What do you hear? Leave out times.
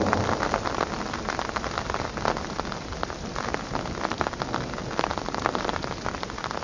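Heavy rain falling, with many separate drops hitting.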